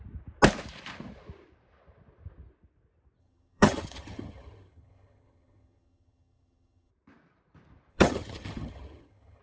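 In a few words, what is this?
gunshot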